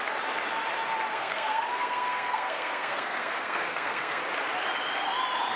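Audience applauding steadily in a large gym, with a few long held calls rising above the clapping.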